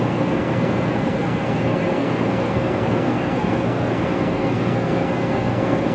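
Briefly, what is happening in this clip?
Loud, steady drone of running air-handling machinery, with a constant humming tone over broad fan noise.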